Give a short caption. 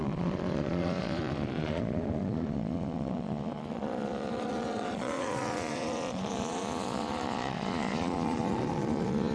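Several 250 cc dirt-track racing motorcycles running hard around the track, engine notes repeatedly rising and falling as the riders rev, shift and back off for the turns.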